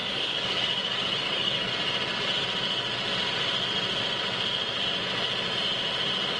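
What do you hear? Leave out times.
Metal lathe spindle coming up to speed.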